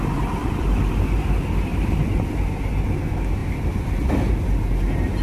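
Steady low rumble of heavy vehicle engines running.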